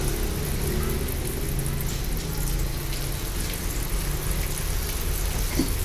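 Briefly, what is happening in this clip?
Steady low rumble of a gas wok burner running under a large steel wok, with a faint sizzle of a little garlic and onion frying in oil and a few faint pops.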